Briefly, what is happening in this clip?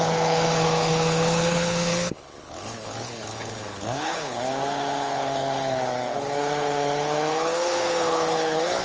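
Chainsaw cutting through a fallen tree trunk, the engine revs rising and falling as it works the bar into the wood.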